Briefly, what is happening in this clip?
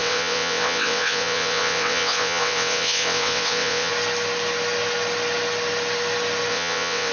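A steady, even-pitched hum with a faint hiss runs underneath. Over it come sparse light taps and rustles of leather and lining being pressed and folded by hand.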